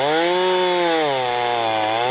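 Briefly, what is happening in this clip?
Gas chainsaw cutting into a maple trunk to fell it. The engine pitch rises and falls as the chain bites into the wood and frees.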